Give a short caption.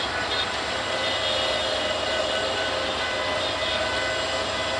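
Diesel-electric locomotive hauling a passenger train at low speed.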